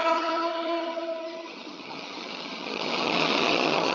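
A train horn holds one steady note and cuts off a little before halfway. An oncoming train's rushing noise then grows louder.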